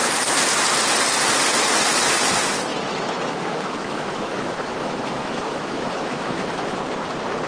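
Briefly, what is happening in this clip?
Heavy rain pouring down onto lake water and dock roofs, a steady hiss.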